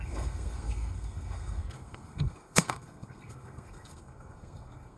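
Wind buffeting the microphone for about two seconds, then a single sharp click about halfway through, with birds chirping now and then in the background.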